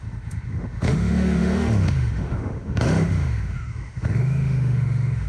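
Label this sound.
motorcycle engine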